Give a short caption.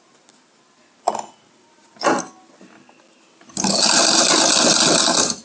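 Straight-stitch sewing machine stitching a piping strip onto net fabric in separate runs.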